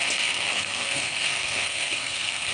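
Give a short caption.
Ground spice pastes (cumin, ginger, coriander and chilli) frying in hot oil with chopped tomato, a steady sizzle, with light scattered taps of a spatula stirring the masala.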